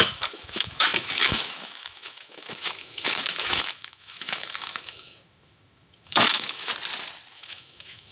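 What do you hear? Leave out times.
Machete chopping into a green jonote (Heliocarpus) log.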